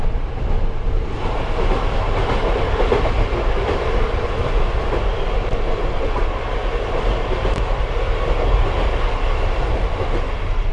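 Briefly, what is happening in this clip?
Moving PKP Intercity passenger train heard from inside the carriage.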